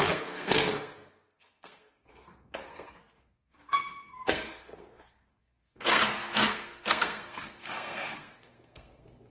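Steel brackets and linkage of a Wheel Horse garden tractor being worked loose and handled during teardown. Two loud metal clanks come near the start, then lighter rattles and a short squeak about three and a half seconds in, then a run of loud clanks from about six seconds.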